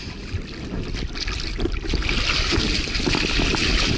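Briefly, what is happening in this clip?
A large brown trout thrashing and splashing in shallow water at the bank as it is landed.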